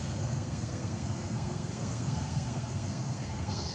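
Steady low outdoor background rumble, with no distinct calls standing out.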